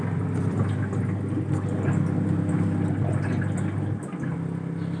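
Zanussi 7.5 kg top-loading automatic washing machine in its wash stage on the Delicate program: a steady motor hum with water sloshing in the tub as the agitation turns gently. The hum changes pitch about four seconds in.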